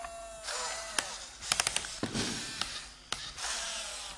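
i-Cybie robot dog's geared leg motors whirring in short spurts, the whine sliding up and down in pitch as it pushes itself up from lying down. A few sharp clicks come about a second in.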